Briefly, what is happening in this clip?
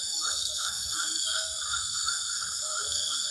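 Outdoor insect chorus: a steady high-pitched drone.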